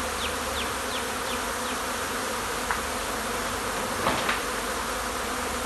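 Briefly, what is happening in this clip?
A honey bee swarm buzzing: a faint, steady hum of many bees in flight around the hive box they are being settled into.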